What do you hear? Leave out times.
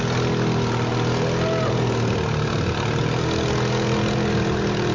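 ATV and side-by-side engines running and revving through deep mud and water, their pitch rising and falling as the throttle is worked.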